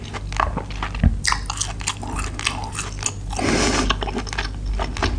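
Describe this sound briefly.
A person chewing and biting pieces of cooked lobster meat, with many short sharp mouth clicks and a few longer bursts of chewing noise.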